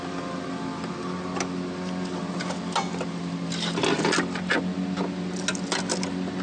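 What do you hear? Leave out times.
Scattered clinks and knocks of metal exhaust parts, the manifold and its heat shield, being handled in a car's engine bay, over a steady mechanical hum.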